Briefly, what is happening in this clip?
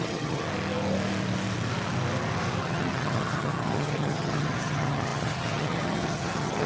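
Several demolition derby pickup trucks' engines running loud together in a steady din, their revs rising and falling over one another.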